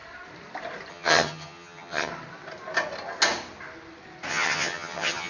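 Metal rattling and knocking of a wrought-iron gate, with four sharp clanks spread about a second apart. A denser, steadier noise comes in near the end.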